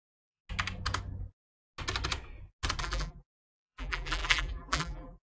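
Computer keyboard typing in four short bursts of keystrokes.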